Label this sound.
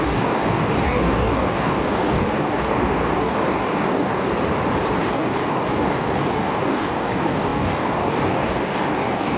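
stream and birds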